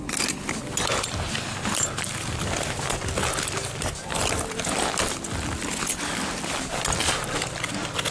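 Ice axes and crampons striking the ice of a frozen waterfall on a lead climb: a sharp strike about once a second, some louder than others.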